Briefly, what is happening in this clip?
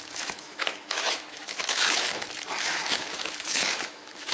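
Foam wrapping and packing tape being cut with a utility knife and pulled apart by hand, crinkling and crackling in irregular bursts.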